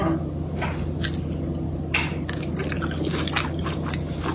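A person chewing food close to the microphone: faint, irregular soft clicks and smacks of the mouth.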